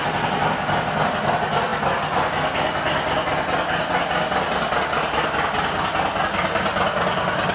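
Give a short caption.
2004 Harley-Davidson Electra Glide Classic's Twin Cam 88 V-twin being started.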